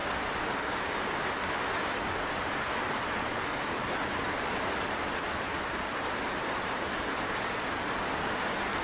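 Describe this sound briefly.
Steady, heavy rainfall, with low rumbles of thunder.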